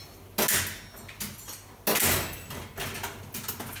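Wires and tools being handled on a workbench: two loud clattering knocks, about half a second and two seconds in, with lighter clicks between.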